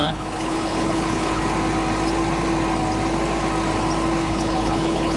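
Kubota L5018 tractor's diesel engine running steadily under load as it pulls a disc plough through the soil.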